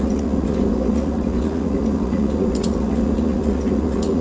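Computer mouse clicks over a steady low hum: a click nearly three seconds in and two more close together near the end.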